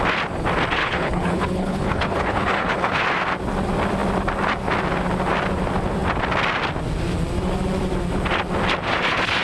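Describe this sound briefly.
Camera drone's motors and propellers running, heard from the onboard camera: a steady hum whose pitch wavers up and down as the drone flies.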